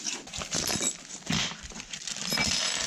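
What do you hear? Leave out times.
Small metal assembly hardware (an Allen key, screws and washers) clinking and clattering as it is handled and dropped on a wooden floor. A few sharp clicks come first.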